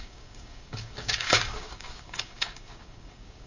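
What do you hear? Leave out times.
Plastic blister pack of self-adhesive Velcro dots being handled and a dot peeled free.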